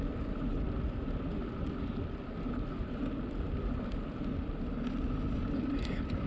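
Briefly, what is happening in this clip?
Steady wind and tyre rumble picked up by a bicycle-mounted camera while riding on a paved trail.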